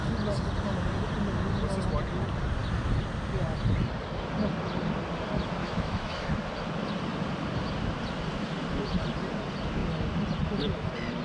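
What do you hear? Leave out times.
Indistinct voices talking over steady outdoor background noise, with a brief dropout in the sound just after it begins.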